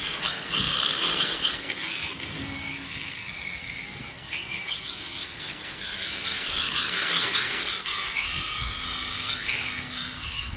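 Brushless electric motor of a 4WD RC drift car whining, rising and falling in pitch again and again as the throttle is blipped and held through the drifts.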